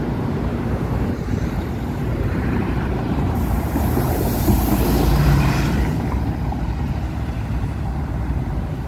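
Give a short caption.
Busy street traffic: a city bus and cars passing and pulling away, their engine hum rising and falling in pitch, with several louder passes.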